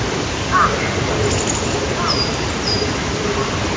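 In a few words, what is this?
birds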